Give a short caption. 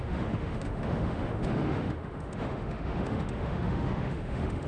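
Wind rushing over the microphone and mountain-bike tyres rolling fast over a dirt trail, with frequent small clicks and rattles.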